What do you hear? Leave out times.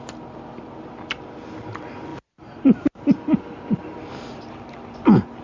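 A man eating a mouthful of crunchy fried cabbage with bacon, with a few faint clicks of chewing.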